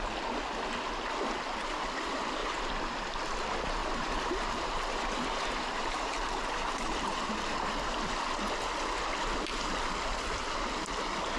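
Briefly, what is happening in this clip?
Flowing river water, a steady rush.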